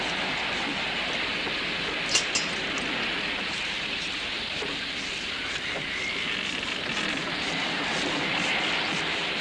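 Heavy rain falling steadily, with two sharp clicks close together about two seconds in.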